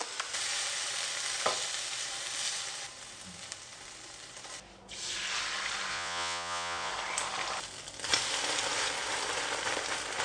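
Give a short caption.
Food sizzling in a hot frying pan.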